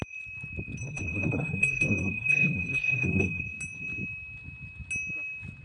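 Metal neck bell on an Ongole zebu cow ringing as the cow walks, struck again every fraction of a second so one high ringing tone carries on, over dull low thuds and rustling.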